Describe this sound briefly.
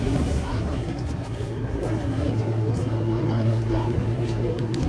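Iveco Crossway LE Euro 6 city bus standing at a stop with its diesel engine idling steadily.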